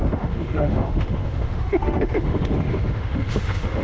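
Yamaha Sniper's single-cylinder four-stroke engine running under load as the motorcycle climbs a dirt hill trail, its firing pulses steady and even. Wind buffets the helmet microphone.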